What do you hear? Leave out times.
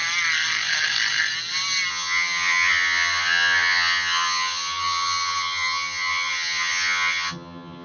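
Small handheld electric mixer with a metal shaft stirring nail polish in a paper cup.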